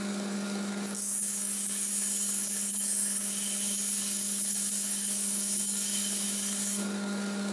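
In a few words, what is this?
belt sander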